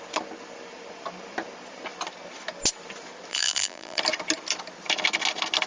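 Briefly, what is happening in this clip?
Steel bar clamps being set on a glued-up panel: scattered bursts of light metallic clicks and clatter as the clamps are slid along their bars, positioned and tightened, with quiet between the bursts.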